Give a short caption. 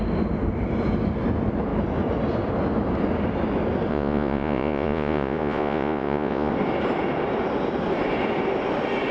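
New York City subway L train pulling into an underground station, with steady loud rail and wheel noise.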